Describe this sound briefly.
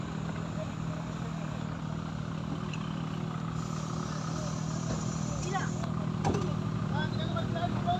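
Vehicle engine idling steadily under indistinct background voices.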